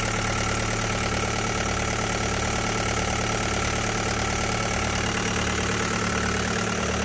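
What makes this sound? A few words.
diesel engine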